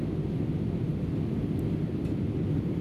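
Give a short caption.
Steady cabin drone of an Airbus A319 airliner in flight, heard from a window seat: a low, even rumble of engine and airflow noise on descent toward landing.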